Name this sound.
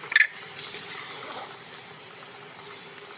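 animal calls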